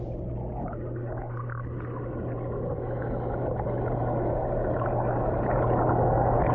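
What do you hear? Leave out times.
Hot tub water heard from underwater: muffled churning and bubbling over a steady low hum, slowly growing louder.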